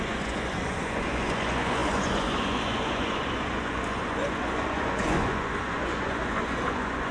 Berlin: Vermessungspunkt Maybachufer / Bürknerstraße - Klangvermessung Kreuzkölln ::: 07.07.2012 ::: 01:07